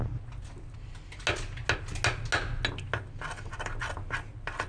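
A spoon stirring melted dark chocolate in a bowl, scraping around it with a few sharp clicks against the bowl's side in the middle.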